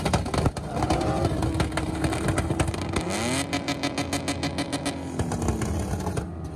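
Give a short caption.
Toyota Land Cruiser 70-series pickup engine revving hard through a twin-tip aftermarket exhaust as the truck spins on sand. The pitch climbs and drops several times. A fast, even pulsing runs through the sound while the engine is held high.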